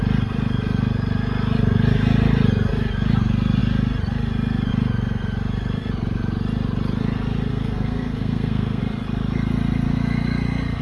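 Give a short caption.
Jawa 42 motorcycle's single-cylinder engine running steadily under way on a dirt track, heard from the bike itself, with wind and road noise.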